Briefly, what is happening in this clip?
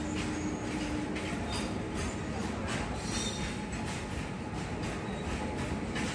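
Indian Railways freight train of covered wagons rolling past at speed.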